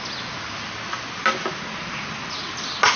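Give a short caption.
Machete strokes on green bamboo.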